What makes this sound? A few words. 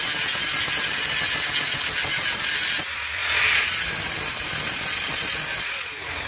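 angle grinder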